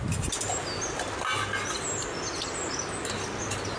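Stainless steel Kelly Kettle parts being handled: a few light metal knocks and one louder clink with a short ring about one and a half seconds in. Birds chirp in the background.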